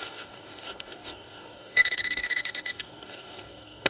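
Garrett Pro-Pointer pinpointer sounding a steady high alert tone for about a second, starting about two seconds in, and again near the end: it is signalling a lead musket ball lodged in the rotten log. Soft scraping of the probe tip in the wood comes in between.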